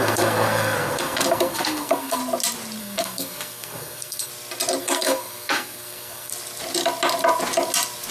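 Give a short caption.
Hand tools working the bolts of a metal wheel.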